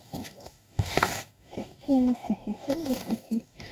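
A cardboard parcel and its packaging being handled, with a short rustling burst about a second in, followed by quiet mumbled speech.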